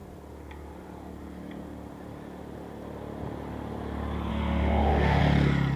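A small motor scooter's engine approaches, grows louder and passes close by, loudest about four and a half to five and a half seconds in, then drops away quickly near the end.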